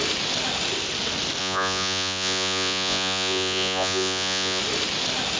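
Carrots, onion and freshly added cubes of tofu sizzling in a frying pan, a steady hiss.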